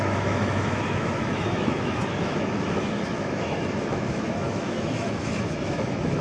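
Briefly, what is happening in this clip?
Intercity express passenger train of Bangladesh Railway rolling out of a station. The coaches make a steady rumble on the rails.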